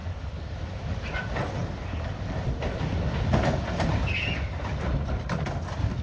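Heavy dump truck's diesel engine running while its raised bed tips a load of rock, with loose rocks clattering as they slide off the back.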